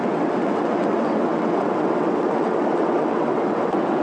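Steady cabin noise of a Boeing 777 airliner in flight: an even hiss of airflow and engines at a constant level.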